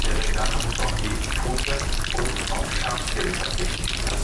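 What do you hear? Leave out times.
A litter of puppies eating soft food from stainless steel bowls: fast, overlapping licking and lapping, heard as many small wet clicks and smacks.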